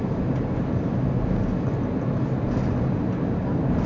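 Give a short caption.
Cabin noise of an Airbus A340-300 rolling out after touchdown: a loud, steady rumble from its CFM56 engines, with thrust reversers deployed, and from the wheels on the runway. The rumble fades gradually as the aircraft slows.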